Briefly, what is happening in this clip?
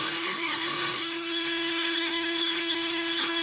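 Porter-Cable band saw running and cutting a circle out of a wooden board: a steady motor hum under a loud, even hiss of the blade through the wood.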